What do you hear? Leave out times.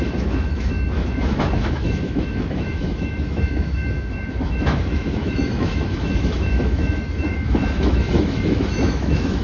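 Loaded freight flatcars rolling past: a steady low rumble with irregular clicks as the wheels cross rail joints, and a faint high steady whine underneath.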